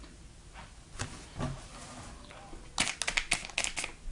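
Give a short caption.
A bag of cornstarch crinkling as it is handled, in two bouts of crackling.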